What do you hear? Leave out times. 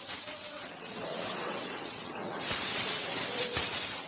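Compressed-air blow gun hissing steadily as it blasts water off a freshly washed scooter's seat and bodywork.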